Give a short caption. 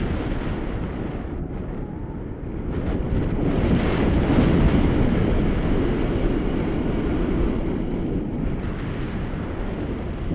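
Wind buffeting an action camera's microphone in flight under a tandem paraglider.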